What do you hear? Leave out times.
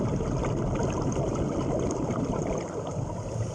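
Underwater sound picked up by a diver's camera.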